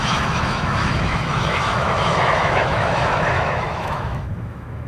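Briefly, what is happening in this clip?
Fixed-wing aircraft engine noise.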